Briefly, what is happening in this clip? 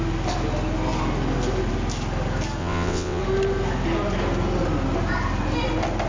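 Plastic spatula scraping and knocking against a metal pot as jollof rice is stirred.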